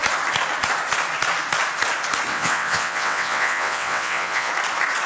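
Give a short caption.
Congregation applauding.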